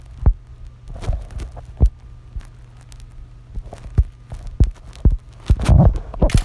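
Scattered soft thumps and clicks of an iPhone being handled, its screen scrolled and tapped, over a low steady hum. The knocks come irregularly and bunch together about five and a half seconds in.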